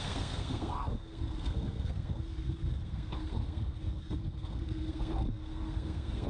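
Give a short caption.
Wind buffeting the microphone on a foiling dinghy under sail, with water rushing and splashing against the hull. A steady hum runs through most of it.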